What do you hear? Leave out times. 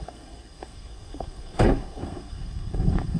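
Handling and movement noise from a moving camera rig.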